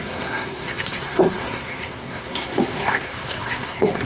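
Wooden spatula stirring thin chickpea curry in a nonstick pan: soft wet sloshing with a few short, faint plops, one about one and a half seconds in and several more near the end.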